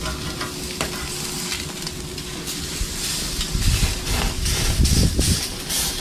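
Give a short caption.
Two steaks sizzling on a hot barbecue grill, with a few short clicks and scrapes as they are turned a quarter turn.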